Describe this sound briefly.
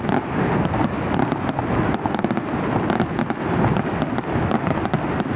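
Aerial fireworks shells bursting in a dense, unbroken barrage of bangs and crackling, loud and steady throughout.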